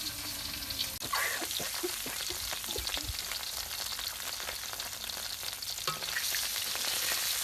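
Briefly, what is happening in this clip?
Fish pieces sizzling as they fry in hot oil in a metal wok, the sizzle starting sharply as they go into the oil. The pieces are stirred with a spatula, with a few sharp ticks.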